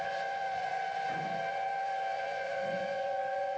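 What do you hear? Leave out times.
South African Railways Class 15CA steam locomotive No. 2056 starting a heavy train on a gradient with its sanders not working: hissing steam and slow, heavy exhaust beats that gradually quicken.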